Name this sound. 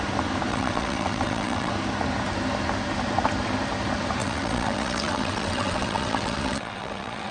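pouring water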